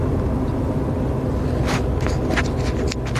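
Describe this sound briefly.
Steady engine and road drone inside a moving heavy truck's cab.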